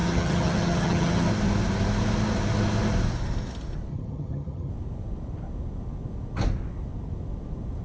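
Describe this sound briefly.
1981 Jeep CJ7's engine idling steadily.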